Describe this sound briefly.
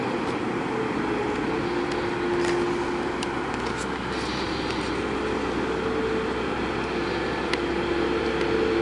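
Heavy mining machinery running steadily: the diesel engines and hydraulics of a Liebherr R 9350 excavator loading a Komatsu HD785-7 haul truck. A dense, even hum carries a whine that comes and goes and shifts in pitch, with a few faint ticks.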